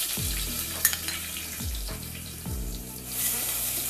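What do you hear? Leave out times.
Ginger-garlic paste sizzling in hot coconut oil in an earthenware clay pot as it is stirred with a spatula.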